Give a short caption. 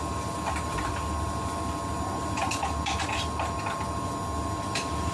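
Irregular light clicks and clinks of kitchen utensils against a frying pan and crockery, over a steady low hum.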